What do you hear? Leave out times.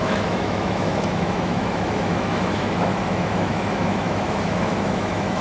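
Bakery workroom noise.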